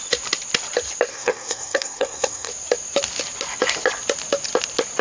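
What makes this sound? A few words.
wood fire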